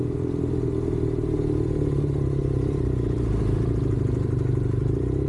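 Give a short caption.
Motorcycle engine running while riding, its pitch mostly steady.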